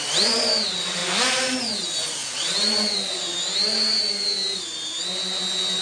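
Multi-rotor drone's electric motors and propellers whining in flight, the pitch rising and falling several times as the controls are worked aggressively.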